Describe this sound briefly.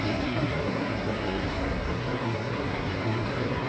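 Indian Railways WAP-7 electric locomotive passing slowly at close range: a steady rumble of wheels on the track.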